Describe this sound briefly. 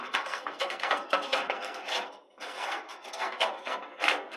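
Thin plasma-cut steel sheet being handled with a gloved hand and pressed against a pickup's body, scraping, rustling and clinking.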